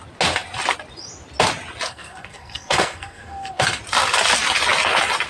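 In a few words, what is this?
chopping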